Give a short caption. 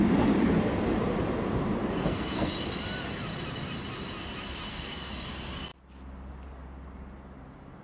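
Diesel multiple unit running along the platform, growing louder as it passes close.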